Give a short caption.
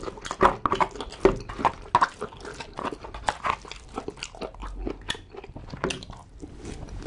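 A person chewing king crab and prawn meat, with many small mouth clicks.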